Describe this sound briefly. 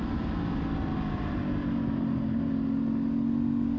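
Husqvarna 701 Supermoto's single-cylinder engine with a Leo Vince exhaust under way, pulling up in pitch and dropping back again and again as the rider accelerates, shifts and rolls off. Steady wind buffeting on the microphone runs underneath.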